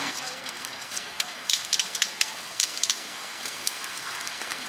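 Burning charcoal in a steel grill being shifted with metal tongs, over a steady hiss. Sharp clicks and crackles of the coals and tongs come in a quick run in the middle, with one more near the end.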